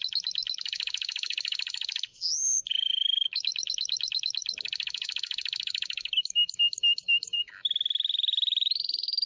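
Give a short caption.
Domestic canary singing in fast trills and rolls.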